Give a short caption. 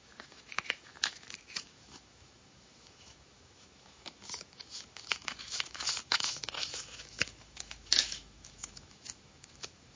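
Soft modelling clay being peeled out of the heart-shaped compartments of a plastic palette, with crackling, crinkling and clicking of the plastic case in the hands.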